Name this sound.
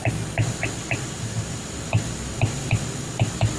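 stylus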